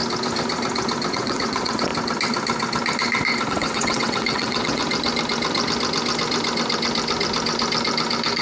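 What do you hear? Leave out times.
Mamod live-steam model traction engine running, its small steam cylinder beating fast and evenly, with a few sharper clicks along the way.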